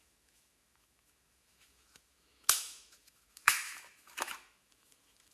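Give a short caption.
Hard plastic clicks and snaps as a plastic bead-and-sequin compartment box and a plastic clay mould are handled.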